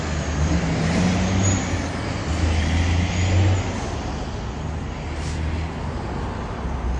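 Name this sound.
traffic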